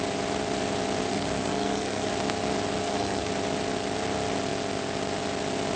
Jūrmala, Latvia, EMF at firefighters; base
slow walk with electromagnetic device Ether around Jurmala's firefighters base
Vidzeme, Latvija, 21 July 2020